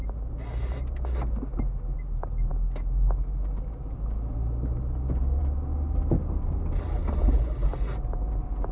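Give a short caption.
A car driving slowly, heard from inside the cabin: a steady low rumble of engine and tyres.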